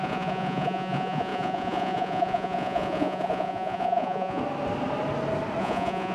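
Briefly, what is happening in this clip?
Madrid Metro Line 9 electric train pulling into the platform, its traction motors whining down in pitch as it brakes and holding one steady tone at crawling speed, over the rumble of wheels on rails.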